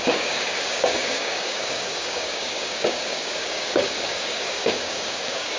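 Footsteps in cycling shoes on wooden stair treads: six sharp clacks, mostly about a second apart, over a faint steady hiss.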